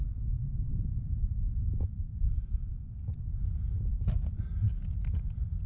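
Wind buffeting the microphone: a steady low rumble that wavers in strength, with a few faint clicks over it.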